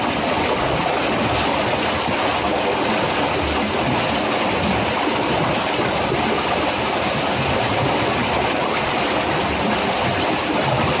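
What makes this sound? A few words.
flowing water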